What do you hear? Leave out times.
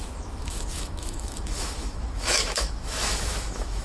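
Gamo Whisper break-barrel air rifle being cocked and loaded.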